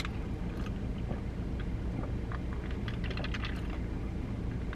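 A person chewing fried chicken at close range: scattered soft crunches and mouth clicks, busiest about three seconds in, over a steady low hum.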